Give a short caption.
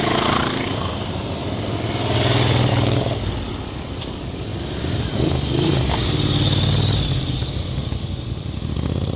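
A group of motorcycles and scooters running together.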